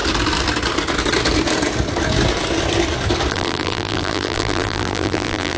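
Small plastic wheels of a toy Henry vacuum cleaner rattling and scraping as it is dragged along rough tarmac by its hose: a continuous gritty clatter full of tiny clicks.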